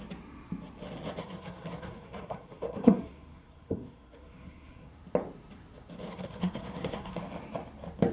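Metal spatula scraping along a model railroad rail and dried joint compound, shaving the road surface down below the rail. It goes in slow strokes, with a few sharp clicks between them.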